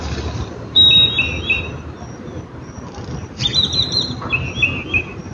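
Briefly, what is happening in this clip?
Wild birds calling.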